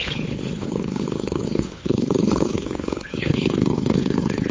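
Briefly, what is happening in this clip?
A grey Russian Blue-type cat purring steadily close to the microphone.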